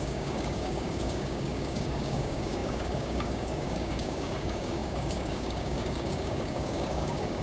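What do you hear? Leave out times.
Layered indoor ambience: the low steady drone of a washing machine running under the hiss of a shower and rain falling outside, with scattered faint drop ticks.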